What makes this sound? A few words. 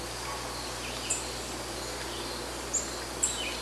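bird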